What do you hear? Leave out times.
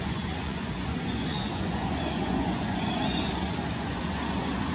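Steady, loud outdoor background rumble with no breaks.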